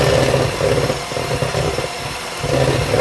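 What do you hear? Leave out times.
Electric hand mixer running with its beaters in a bowl of cold whipping cream, whipping it toward stiff peaks. The motor hum swells and dips unevenly as the beaters move through the cream.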